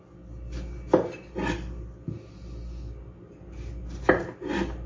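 Kitchen knife cutting through tomatoes and knocking on a wooden cutting board: two pairs of sharp chops, the first about a second in, the second near the end.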